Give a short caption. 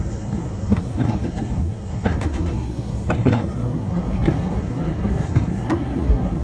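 A steam-hauled goods train rolls past as it pulls out: the wagons rumble along with irregular clacks and knocks from the wheels and running gear. The sound fades away as the brake van draws off into the distance.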